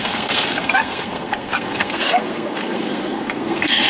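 A woman's stifled laughter behind her hand: a few short, faint squeaks and breathy bursts, with a slightly stronger one a little past the middle.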